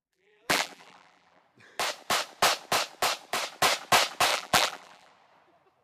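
Pistol fire from a 1911 and two Glock 19 handguns: a single shot, then a rapid string of about ten shots, roughly three a second. The reports echo briefly after the last shot.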